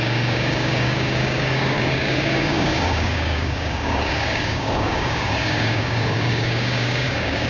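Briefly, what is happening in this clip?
BMW GS motorcycle engine running at steady road speed under wind noise.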